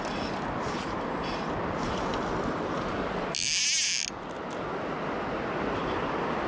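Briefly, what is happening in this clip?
Steady rush of river water and breeze around a wading angler.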